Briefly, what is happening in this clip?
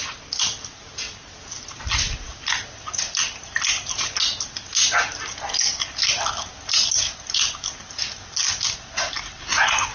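Close-up chewing and mouth clicks of a person eating rice and carp curry by hand, irregular and frequent throughout, with fingers mixing rice on a steel plate and a couple of dull knocks.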